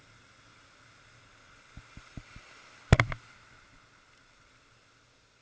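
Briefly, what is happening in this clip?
Surf washing in the background as a low, muffled rumble.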